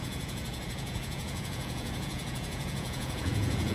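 Heavy tow truck's diesel engine running steadily, a low rumble that grows louder about three and a half seconds in.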